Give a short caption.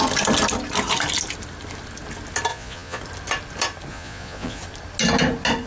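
Thick mutton curry being spooned into a steel pot of bubbling dumpling broth.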